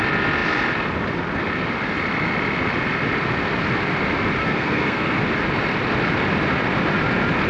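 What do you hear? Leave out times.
Motorcycle engine running at road speed under the rush of wind, its pitch drifting up and down with the throttle.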